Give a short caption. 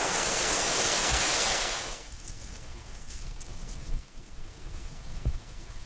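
Wind buffeting the microphone throughout.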